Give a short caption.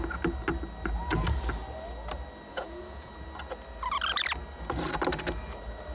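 Scattered clicks and knocks of tools and plywood being handled.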